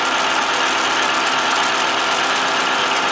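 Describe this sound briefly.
Vertical milling machine running a shell mill that takes a light skim cut across the top of a rough casting, a steady machine hum with many fixed tones.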